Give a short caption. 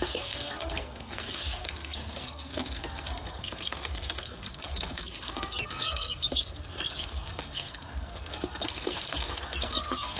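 A brood of ducklings peeping continuously, many short high cheeps overlapping, with sharp little clicks and taps of bills pecking at grain in a metal bowl.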